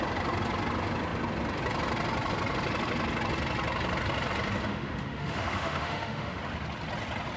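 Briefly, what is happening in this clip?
Class 37 diesel-electric locomotive's English Electric V12 engine running loudly as it passes close by, with a few sharp clicks from the wheels on the rails.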